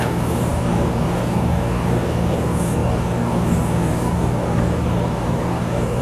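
A steady low hum with a few faint high chirps, and a light click or two near the end.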